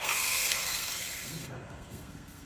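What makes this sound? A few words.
caulking gun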